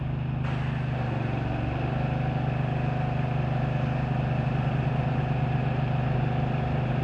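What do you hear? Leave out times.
An engine runs steadily at a constant drone.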